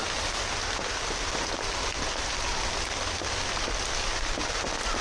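Rain falling on trees and grass: a steady hiss with many separate drops ticking on leaves.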